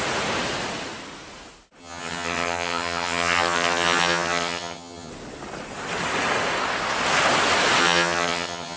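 Sea waves washing on a rocky shore, the hiss swelling and fading in slow surges about every four seconds. The sound comes up out of silence just after the start and drops out for a moment about one and a half seconds in.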